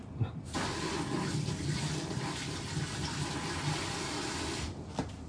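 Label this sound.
running water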